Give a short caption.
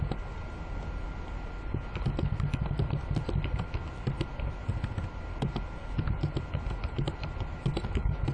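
Computer keyboard keys and mouse buttons clicking in irregular runs of taps, faint, over a steady low electrical hum.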